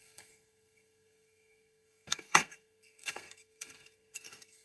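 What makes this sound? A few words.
glass bottle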